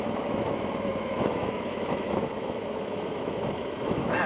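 Yamaha XT1200Z Super Tenere's parallel-twin engine running steadily while the bike cruises along the road, heard through a microphone inside the rider's helmet.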